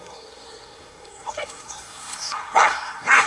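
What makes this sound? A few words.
dog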